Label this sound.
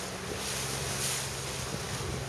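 wind and water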